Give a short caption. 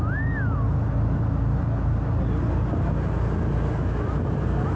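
Jet boat running at speed across a lake, its engine and water noise loud and steady, with wind buffeting the microphone. A few brief cries from the riders rise above it.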